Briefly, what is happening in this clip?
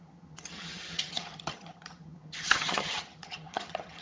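Pages of a hardcover picture book being turned and pressed flat by hand: paper rustling and sliding in several short spells, with a few light clicks and taps.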